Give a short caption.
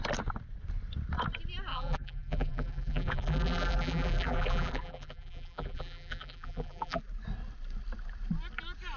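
Sea water sloshing and splashing around a camera held at the surface.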